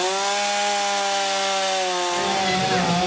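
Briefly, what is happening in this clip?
Petrol chainsaw revving up to full speed and cutting through wood.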